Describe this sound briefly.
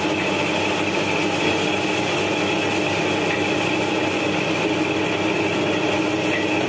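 Rice huller milling paddy.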